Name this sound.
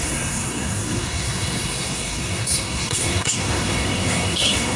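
hammer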